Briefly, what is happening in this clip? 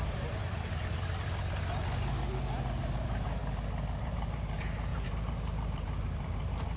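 1971 Corvette Stingray's 454 cubic-inch big-block V8 running at idle, a steady low rumble.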